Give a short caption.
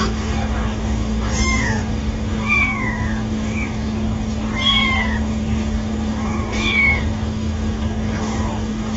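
Young kittens mewing.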